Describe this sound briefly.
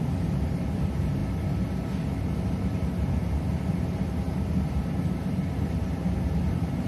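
Steady, even mechanical drone of shop machinery running, mostly low-pitched with faint steady tones above it.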